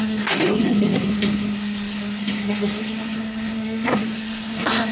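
Crab-fishing boat's machinery humming steadily at one low pitch over a hiss of water, with several short sharp knocks: near the start, about a second in, and twice near the end.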